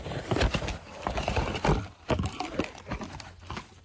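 Irregular knocks, clicks and rustling of objects being handled close to the microphone.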